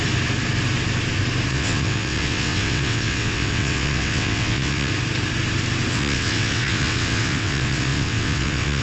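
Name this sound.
car engine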